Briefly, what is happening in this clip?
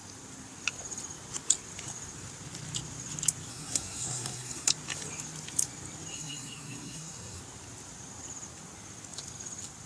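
Close mouth sounds of a man eating adobo of small birds, rail and quail, by hand.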